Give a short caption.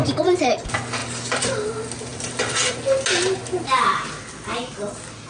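A young child singing to themself, with sharp clicks and knocks of kitchen utensils and dishes throughout.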